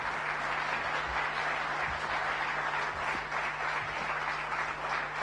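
Studio audience applauding steadily as a guest is welcomed onto the set.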